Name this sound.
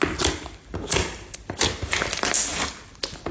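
slime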